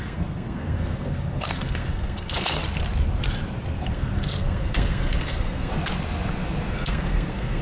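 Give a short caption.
Hands rummaging in a plastic cooler of water: scattered sharp clicks, knocks and small splashes.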